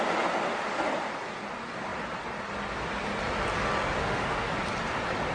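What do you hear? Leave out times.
Keihan electric trains, 8000 series among them, running through stations: a steady rumble of wheels on rail and running gear.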